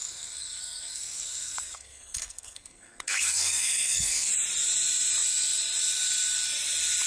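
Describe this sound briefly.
Small electric motor and spinning rotors of a toy remote-control mini helicopter whirring in flight, a steady high whine.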